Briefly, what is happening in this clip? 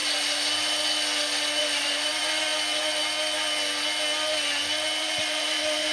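Small electric grinder grinding rolled oats into flour, its motor running steadily in three runs.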